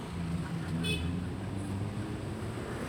Soundscapes > Urban
A recording of me purchasing Batagor (Indonesian fried fish cakes) from a roadsite street cart vendor on a Wednesday afternoon around lunch rush. Some Indonesian speech can be heard, frying sounds can be heard, mostly overwhelmed by very loud vehicle traffic.